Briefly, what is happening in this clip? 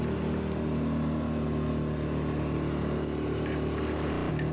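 Small outboard motor pushing a 19-foot sailboat, running at a steady speed with an even drone that holds one pitch.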